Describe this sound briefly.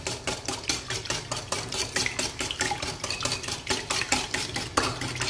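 Metal wire whisk beating a thin egg-and-milk batter in a ceramic bowl.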